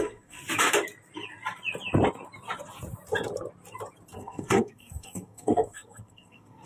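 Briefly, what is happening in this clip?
Irregular knocks and scraping from a handheld phone being moved about, with a few short high chirps from small animals in between.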